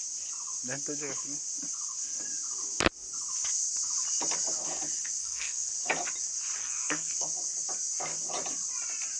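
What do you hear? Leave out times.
Steady high-pitched insect chorus, like crickets, with people talking at times and scattered knocks and taps.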